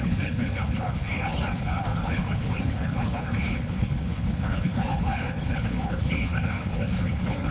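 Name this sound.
drag car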